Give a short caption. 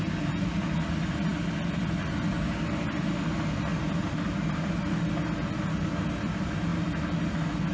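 Steady low hum of laboratory equipment running, unchanging throughout.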